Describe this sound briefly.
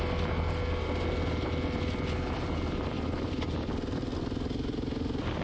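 KTM 690's single-cylinder engine running at a steady pitch as the bike rides along.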